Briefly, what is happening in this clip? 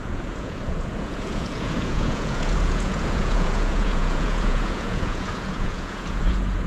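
Steady hiss of rain falling on wet wooden wharf decking and the sea, with wind rumbling on the microphone.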